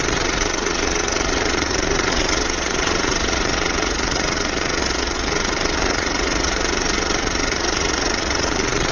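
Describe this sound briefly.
A steady machine-like drone, dense and unchanging in level, with several constant tones running through it.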